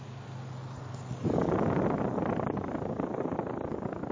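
Central air-conditioner outdoor condenser unit running with a steady hum. About one and a half seconds in, a loud rush of air starts as the fan's exhaust blows across the microphone held over the top grille.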